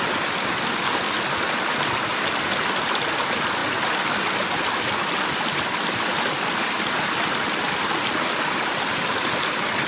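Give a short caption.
Small, shallow natural stream running over a little cascade: a steady, even rush of flowing water.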